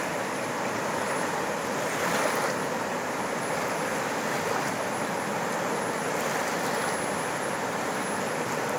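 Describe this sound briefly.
Steady rushing water.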